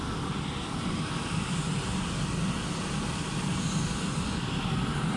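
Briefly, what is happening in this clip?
Riello RS-series modulating gas burner firing on test: its flame and combustion-air fan run with a steady, even rushing sound.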